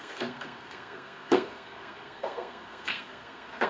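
Bundles of banknotes being handled and pushed into the slots of a currency box: a series of five or six short knocks and papery rustles, the loudest about one and a half seconds in.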